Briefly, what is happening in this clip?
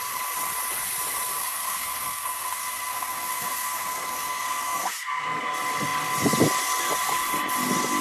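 Wood lathe running with a steady high whine while sandpaper is pressed against the spinning wooden vase, giving a continuous hiss of sanding.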